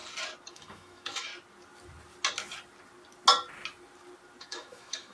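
Steel ladle scraping and knocking against the side of an aluminium pot while stirring a thick yogurt gravy: several short strokes, the loudest about three and a half seconds in.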